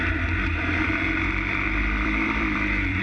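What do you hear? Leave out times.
Single-cylinder four-stroke 160 cc pit bike engine under riding.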